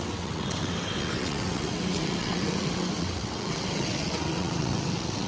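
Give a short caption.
Motorcycle riding through city traffic, heard from the bike: engine running with steady road and traffic noise.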